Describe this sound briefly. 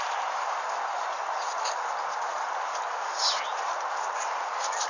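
A horse's hooves at a working trot on sand arena footing: soft, muffled footfalls over a steady background hiss.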